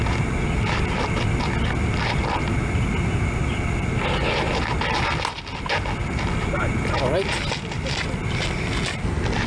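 A baseball bat hits a pitched ball once with a sharp crack just before five and a half seconds in, over a steady low rumble and scattered light scuffs on the dirt infield.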